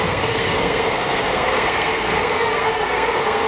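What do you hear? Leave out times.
A train passing.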